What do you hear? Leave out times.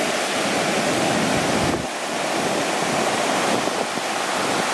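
Ocean surf: waves breaking and washing in as a steady, continuous rush of water.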